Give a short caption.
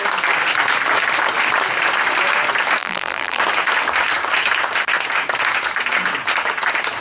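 Audience applauding in a hall.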